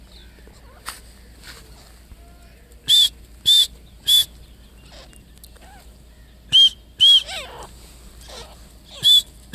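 Grey francolin calling: loud, shrill whistled notes, each briefly rising and falling in pitch, in a run of three, then two pairs.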